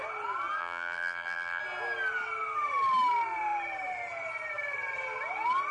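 Police vehicle siren in a slow wail. The pitch rises over a second or so, holds briefly, falls slowly for about three seconds and rises again near the end, with a steady high tone sounding alongside.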